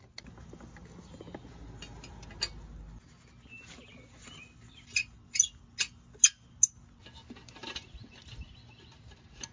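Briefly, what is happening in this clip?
Hand tools and loose metal parts clicking and clinking while a sensor bracket is unbolted in an engine bay, in scattered bursts.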